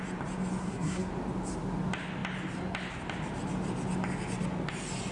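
Chalk writing on a chalkboard: short scratching strokes and taps at irregular intervals, over a steady low hum.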